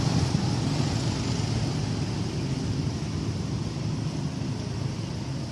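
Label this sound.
vehicle engine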